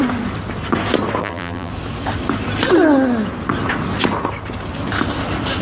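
Tennis rally on a clay court: a string of sharp racket strikes on the ball, several of them paired with a player's grunt that falls in pitch.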